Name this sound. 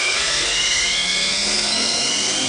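RC helicopter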